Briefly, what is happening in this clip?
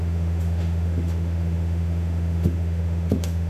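Steady low machine hum, with a cleaver's blade knocking down onto a plastic cutting board as a potato is sliced.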